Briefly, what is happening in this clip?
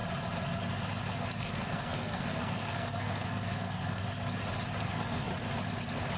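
Pratt & Whitney R-1830 Twin Wasp 14-cylinder radial engine from a B-24 Liberator running steadily on a ground test stand, driving its propeller.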